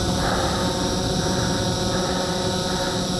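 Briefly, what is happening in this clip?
Simtoo Dragonfly Pro quadcopter hovering, its four propellers giving a steady, even buzzing hum.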